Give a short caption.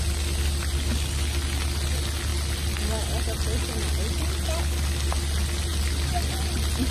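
Steady spray and splashing of splash-pad water jets and fountains.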